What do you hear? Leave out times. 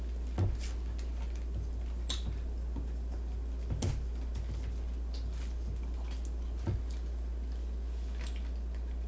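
A steady low electrical hum underlies a few sharp clicks and knocks from eating and from handling a plastic drink bottle at the table.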